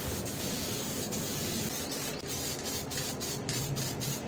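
Aerosol spray can of candy-green paint hissing as it lays a thin coat on a motorcycle wheel, with several brief breaks in the spray in the second half.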